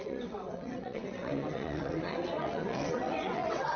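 Several people talking over one another: indistinct party chatter.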